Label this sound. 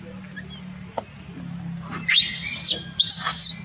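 macaque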